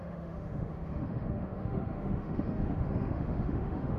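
Honda Helix scooter's 250cc single-cylinder engine running with a steady tone; about half a second in, wind buffeting on the microphone rises and covers it.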